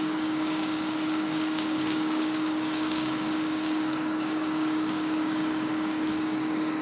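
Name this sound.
frying oil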